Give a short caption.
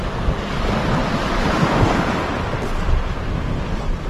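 Small sea waves washing up onto a pebble beach.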